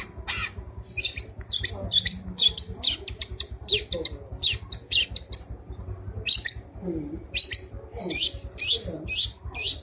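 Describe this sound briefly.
Caged long-tailed shrike (cendet) calling busily in full voice.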